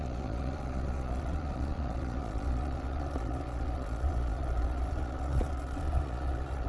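Steady low rumble of a parked refrigerated ice cream delivery truck running at idle, with one brief click a little past the middle.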